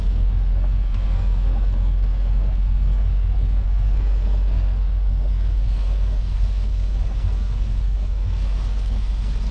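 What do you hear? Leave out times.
Steady low rumble of a Peugeot 406 saloon driving on a wet road, heard from inside the cabin, with an even hiss of heavy rain on the car and its tyres on the water.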